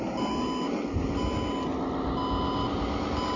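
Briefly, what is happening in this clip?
Radio-controlled model dump truck driving with a steady engine drone.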